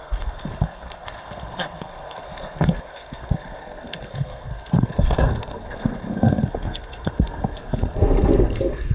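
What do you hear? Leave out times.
Underwater sound picked up through a camera's waterproof housing while freediving: irregular muffled knocks and clicks over a dull background.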